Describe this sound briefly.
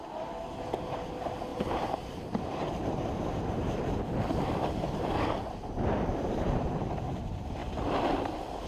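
Snowboard sliding and carving down a groomed slope: a continuous rough scraping hiss of the board on the snow, swelling and easing with the turns, mixed with wind buffeting the camera microphone.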